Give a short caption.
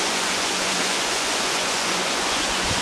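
Steady rushing of water from a small mossy waterfall and a fast, rocky forest river.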